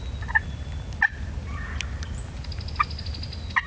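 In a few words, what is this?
turkey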